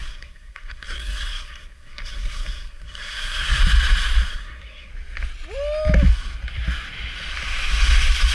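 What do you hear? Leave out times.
Skis sliding and carving through snow: surges of hissing scrape that rise and fall turn by turn, over a low rumble of wind on the microphone.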